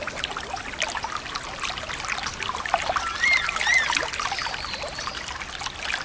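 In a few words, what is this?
crow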